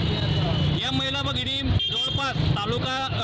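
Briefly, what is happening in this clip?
A man speaking at close range, with a steady low rumble of traffic underneath.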